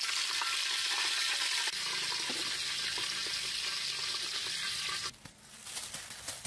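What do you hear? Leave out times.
Whole chicken deep-frying in a wok of hot oil: a loud, steady sizzle.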